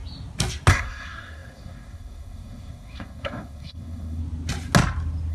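Two shots from a 45 lb, 61-inch Indian recurve bow with cedar arrows, about four seconds apart. Each is a pair of sharp sounds: the string's release and, about a quarter second later, a louder smack as the arrow strikes a cardboard-box target.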